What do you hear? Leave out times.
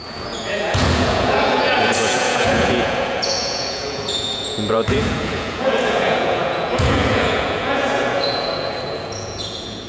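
A basketball bouncing on a hardwood gym floor in irregular thuds, with indistinct voices echoing in the large indoor hall.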